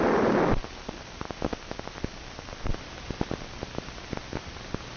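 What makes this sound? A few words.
aircraft cockpit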